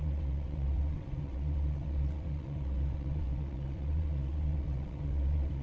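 Semi truck's diesel engine idling, heard from inside the cab: a steady low drone with an even throb.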